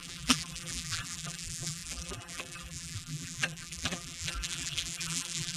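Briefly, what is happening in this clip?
Food sizzling in a pan on a wood stove.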